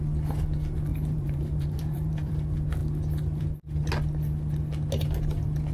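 Close-miked chewing and wet mouth sounds of people eating paratha with chole, with scattered short smacks and clicks, over a steady low hum.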